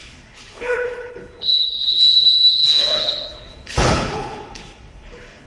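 Kendo exchange in a large wooden hall. A kiai shout comes about half a second in, then a steady high tone holds for about two seconds. About three and a half seconds in, a sharp loud thud of a strike or stamping footwork on the wooden floor is followed by another shout.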